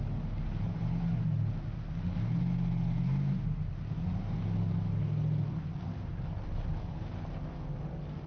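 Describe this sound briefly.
Chevy Silverado 2500's 6.0-litre V8 on open exhaust revving hard and unevenly as the truck works through deep mud.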